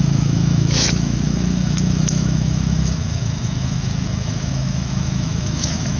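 Steady outdoor background noise: a low hum under a thin, constant high-pitched whine, with a brief sharp crackle about a second in.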